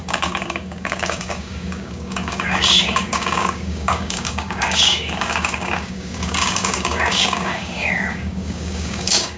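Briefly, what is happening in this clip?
Long fingernails tapping and clicking rapidly on a plastic Wet Brush paddle hairbrush, with soft whispering mixed in.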